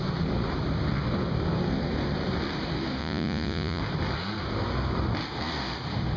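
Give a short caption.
Motocross dirt bike engines racing around a dirt track, their pitch rising and falling as riders rev, accelerate and shift.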